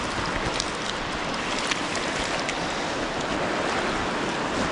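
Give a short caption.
Fast-flowing river rushing over rocks.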